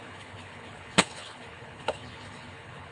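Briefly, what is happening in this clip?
Banana trunk (pseudostem) being chopped into pieces with a knife blade.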